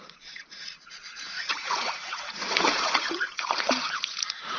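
A small hooked golden perch (yellow belly) splashing and thrashing at the water's surface on a lure line, in an irregular run of splashes starting about one and a half seconds in.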